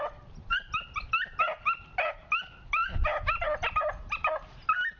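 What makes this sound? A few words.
dog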